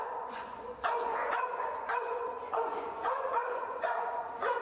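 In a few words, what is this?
dog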